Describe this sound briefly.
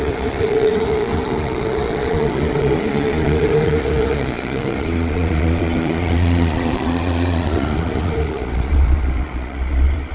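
Northern multiple-unit passenger train pulling out of the station and moving away.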